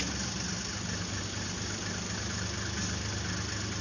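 Engine of an open safari game-drive vehicle idling steadily, a low even hum with no revving.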